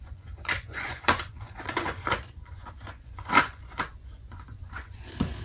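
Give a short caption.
Packaging and paper being handled while unpacking a box: irregular rustling, tearing and small clicks.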